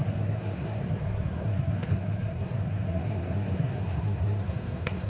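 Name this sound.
pressure cooker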